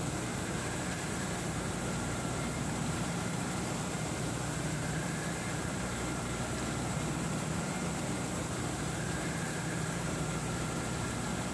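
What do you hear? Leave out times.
Skoda W 200 HB CNC ram-type floor boring mill face-milling steel: a steady low machine hum under a continuous hiss of cutting and coolant spray, unchanging throughout.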